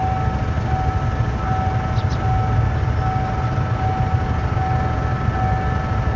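Diesel locomotive engine running steadily as the train approaches slowly: a low rumble with a faint steady whine above it.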